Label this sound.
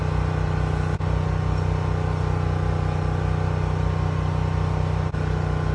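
suspension fork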